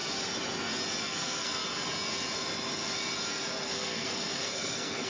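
Steady foundry machinery noise: an even mechanical rush with a constant hum running through it.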